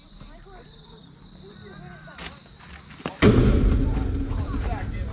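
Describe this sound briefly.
A hard impact on the chain-link backstop close to the microphone, most likely a pitched ball getting past the catcher.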